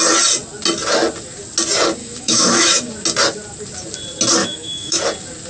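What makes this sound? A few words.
spatula stirring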